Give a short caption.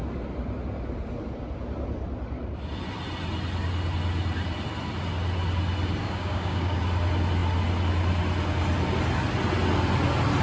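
Class 68 diesel-electric locomotive engine running with a steady low drone as the locomotive and its engineering train move through the station.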